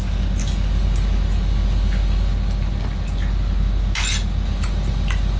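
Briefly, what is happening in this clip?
Mukbang eating sounds: fingers working through rice and boiled pork.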